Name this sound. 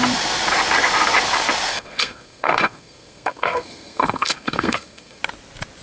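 plastic parts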